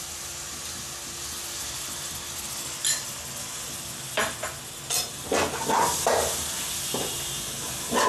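Onion-tomato masala frying with a steady sizzle in an aluminium kadai, with yogurt just added to it. About three seconds in a perforated steel ladle scrapes the pan once, and from about halfway it stirs with a run of scraping strokes against the pan.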